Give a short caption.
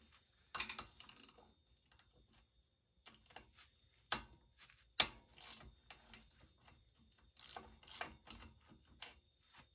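Scattered metallic clicks, clinks and knocks of hand tools and fasteners as the top end of a Yamaha Moto-4 350 ATV engine is taken apart to pull the cylinder head, with a few louder knocks spread through.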